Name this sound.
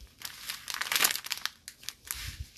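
plastic bag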